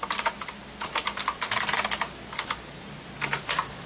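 Typing on a computer keyboard: short runs of quick key clicks with brief pauses between them.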